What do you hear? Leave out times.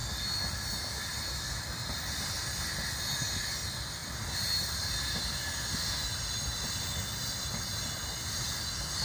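Freight train of open-top wagons rolling past.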